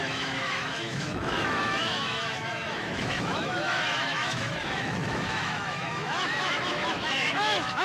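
A crowd of many people screaming and shouting over one another, with a steady low rumble beneath and a crash right at the start.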